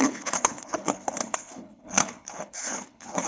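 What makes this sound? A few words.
slime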